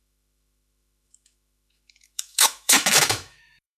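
Wide roll of clear adhesive tape being pulled out, unwinding with a short, loud crackling rip about three seconds in, after a quiet start and a brief first tug.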